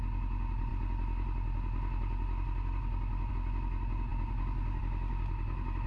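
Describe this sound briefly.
Yamaha sport motorcycle engine idling steadily.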